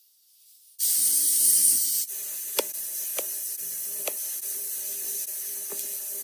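After a near-silent first second, a steady hiss of background noise with a faint hum, and four light ticks of steel tweezers setting small watch parts down in a plastic parts tray.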